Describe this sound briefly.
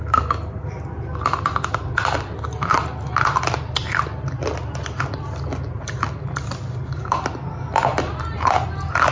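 Jyoti brand slate pencils being bitten and chewed.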